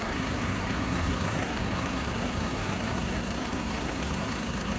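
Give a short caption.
A small hatchback's engine idling steadily close by, a constant low hum with light hiss.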